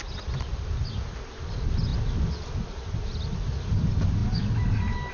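Honey bees buzzing around an open hive frame, a steady hum, under a louder low rumble that swells about two and again about three and a half seconds in. Faint high chirps sound now and then.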